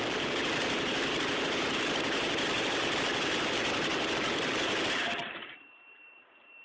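VW camper's air-cooled flat-four engine running loudly and steadily on a test run, out of the van. About five and a half seconds in it stops and the sound dies away within half a second.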